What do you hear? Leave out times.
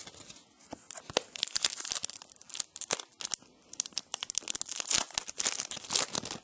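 A trading-card pack wrapper being torn open and crinkled by hand.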